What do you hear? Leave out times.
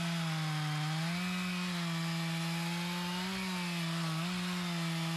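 Petrol chainsaw at full throttle cutting into a mahogany trunk, its engine pitch sagging and recovering under the load of the cut.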